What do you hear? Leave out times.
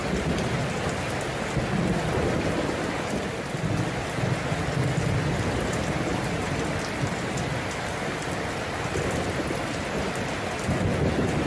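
Heavy rain falling steadily, with rolling thunder rumbling in three long swells.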